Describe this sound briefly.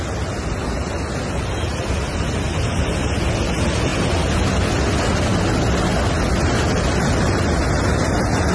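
Heavy rain and rushing floodwater make a continuous noise.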